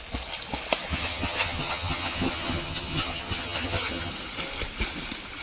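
A dog splashing and scrambling through a shallow stream at the foot of a small waterfall, with irregular splashes and paw knocks on wet rock over the steady rush of falling water.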